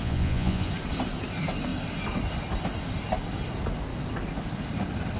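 Narrow-gauge railway carriages rolling slowly past, a steady low rumble with scattered clicks from the wheels running over the track.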